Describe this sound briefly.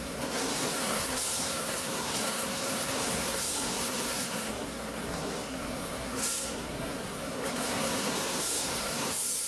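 Robotic tufting machine with a rotating needle running, a steady motor hum under a rapid mechanical rattle.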